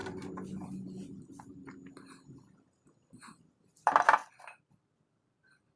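Small ball bearing on an electric wood planer's armature spun by hand, giving a low, rough whir that slowly dies away, then a short loud metallic clatter about four seconds in as the part is handled. It is being checked during greasing.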